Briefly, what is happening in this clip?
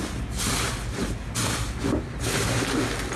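Slime being squeezed and kneaded by hand: irregular small crackles and clicks as clear green slime full of foam beads is pressed.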